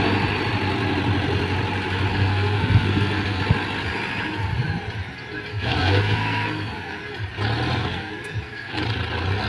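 Tractor diesel engine running under load while working a front loader, its speed rising and falling several times as the loader arm lifts.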